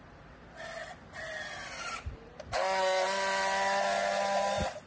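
Battery-powered handheld strapping tool on a plastic bale strap: two short motor whirs as it tensions the strap, then a loud, steady buzz for about two seconds as it friction-welds the strap, cutting off sharply.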